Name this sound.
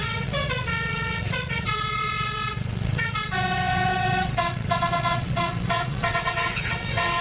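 bus horn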